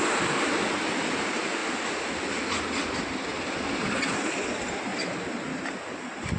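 Water rushing through a river barrage's open sluice gates: a loud, steady roar of noise that eases slightly near the end.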